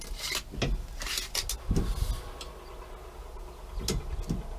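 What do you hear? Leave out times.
Irregular clicks and knocks of a steel tape measure being held against a tractor brake pedal while the pedal is pushed down to check its free play, over a low rumble.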